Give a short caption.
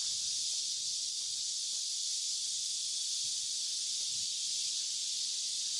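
Dense chorus of summer cicadas: a loud, steady, high-pitched hiss. Faint regular footsteps on a dirt path sit underneath.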